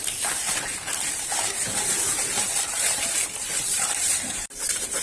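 Paper butter wrapper rustling and scraping as it is rubbed around inside a loaf tin to grease it.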